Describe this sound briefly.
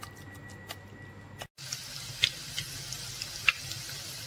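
Chopped garlic sizzling in hot oil in a pan, with several sharp crackles and pops.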